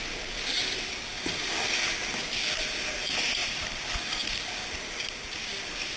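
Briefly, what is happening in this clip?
Rustling and shuffling of a caver's clothing and gear against wet rock as he handles a rope and metal clip, with a few sharp clicks.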